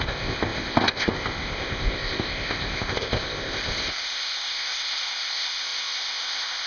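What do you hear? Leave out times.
Narrow-gauge steam locomotive working along the line: a steady noise of exhaust steam and running gear.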